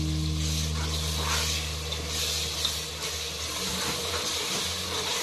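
Tomato paste and green herb masala sizzling in hot oil, with a metal slotted spoon stirring and scraping through the mixture in short strokes.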